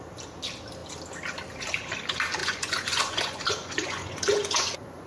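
Milk pouring from a carton into an empty stainless-steel mixing bowl, splashing unevenly, then stopping about four and a half seconds in.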